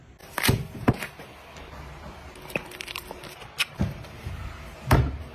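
Close-up eating and food-handling noises: sharp mouth clicks and smacks with a few dull knocks, starting about half a second in. The loudest comes about five seconds in.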